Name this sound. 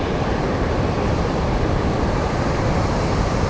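wind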